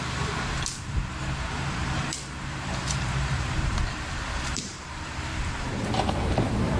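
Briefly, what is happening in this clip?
Plastic interlocking deck tiles being pressed and snapped together by hand.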